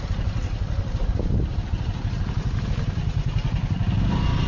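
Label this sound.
motorcycle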